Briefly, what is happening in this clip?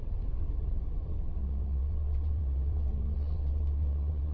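Bus engine and road rumble heard on board a moving bus, steady and low.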